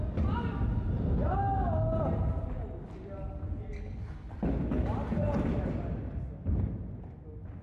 The facilities for young people in this park are pretty good. The skateboard hall has a complex maze of curving, sloping surfaces to woosh down and up. It's all in wood and the spaces underneath resonate loudly. Great fun at €2,00 per session.